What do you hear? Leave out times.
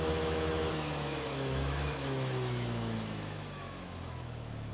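Yamaha 125 cc fuel-injected scooter engine revved up hard.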